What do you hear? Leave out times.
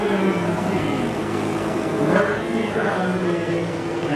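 A wheeled loader's engine running steadily as it pushes a wrecked demolition derby car, with people talking in the background.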